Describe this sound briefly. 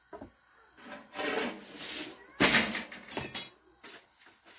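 A long thin wooden rolling pin rubbing and rolling over flour-dusted flatbread dough on a low wooden board.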